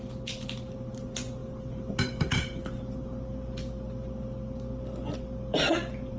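Sharp clicks and cracks of king crab leg shell being cut with kitchen scissors and broken apart by hand, with two short bursts of coughing, about two seconds in and again near the end, from a bite that went down the wrong way.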